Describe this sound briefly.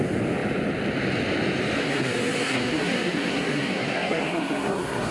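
Homemade match-powered jet firing on a toy truck: a loud, steady rushing hiss of burning match heads venting through the cylinder's nozzle.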